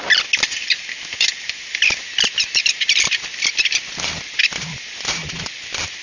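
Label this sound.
cordless ratchet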